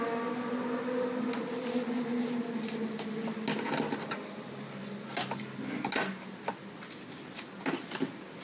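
Scattered clicks and taps of small scissors snipping double-sided mounting tape and of strips being pressed onto the back of a plastic photo frame, the sharpest click about six seconds in. A steady low hum runs under the first few seconds.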